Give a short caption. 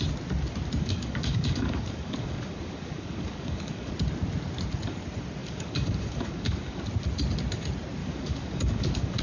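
Typing on a 2007 Apple aluminum keyboard with numeric keypad (A1243): its low-profile scissor-switch keys click in a steady, irregular stream, with now and then a louder stroke.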